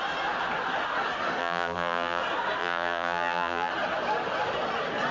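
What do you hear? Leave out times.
Studio audience laughing steadily, with the actors' own giggling mixed in as they break up on set.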